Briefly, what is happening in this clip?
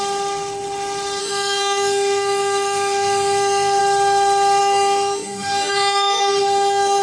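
CNC router spindle running at steady speed with a constant high-pitched whine while its V-bit carves grooves into a wooden door panel, the cut adding a hiss.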